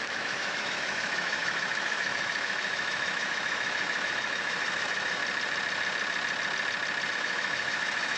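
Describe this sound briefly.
2013 Ford Ranger's 3.2-litre five-cylinder turbo-diesel idling steadily, with a steady high whine over it.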